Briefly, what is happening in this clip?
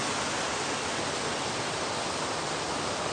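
Small waterfalls spilling over rock into a pool: a steady, even rush of water.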